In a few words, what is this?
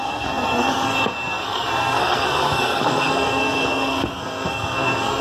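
background noise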